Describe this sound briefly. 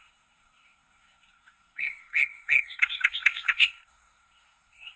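Songbird singing.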